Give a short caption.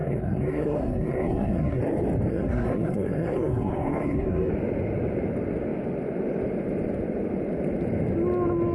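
Skateboard wheels rolling over asphalt: a steady, loud rolling noise with wind on the microphone.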